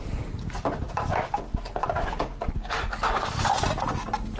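Paper rustling and scraping in short, irregular strokes as a folded paper sheet is handled and lifted out of a cardboard box.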